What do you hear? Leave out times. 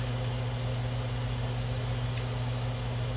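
Steady low hum at an even level, with a few faint ticks.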